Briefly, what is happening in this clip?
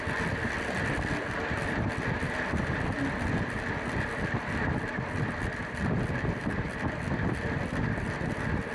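Wind buffeting a bike-mounted camera's microphone while a track bike rolls at about 25 mph, with tyre and drivetrain noise under a steady high whine.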